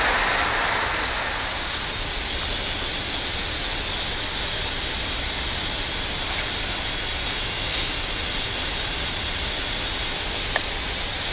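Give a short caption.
Steady rush of air noise on the flight deck of an Airbus A340-300 in flight.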